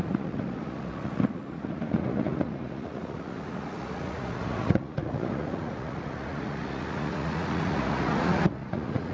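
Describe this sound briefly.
Aerial fireworks display.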